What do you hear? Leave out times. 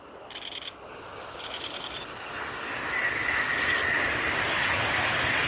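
An aircraft passing overhead.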